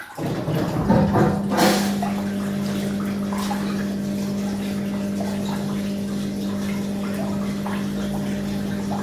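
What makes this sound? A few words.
washing machine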